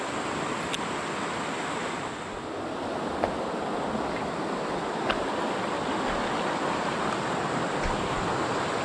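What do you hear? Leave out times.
Steady rush of a rocky mountain stream running through rapids.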